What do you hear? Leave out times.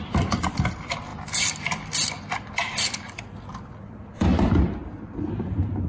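Ratchet wrench with a 10 mm socket and extension clicking in short runs as it unscrews the nuts from the back of a Ford grille emblem.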